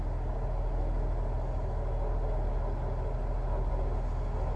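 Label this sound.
train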